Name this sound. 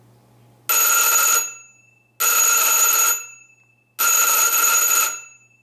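telephone bell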